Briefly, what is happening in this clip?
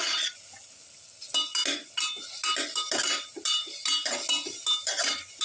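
Metal spoon scraping and clinking against a pot while cauliflower florets are stirred in hot oil and spices, with a faint sizzle between strokes.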